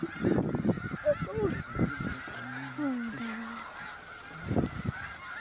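A large flock of snow geese calling nonstop, a dense clamour of many overlapping honks. Low rumbles of wind on the microphone come about half a second in and again near the end.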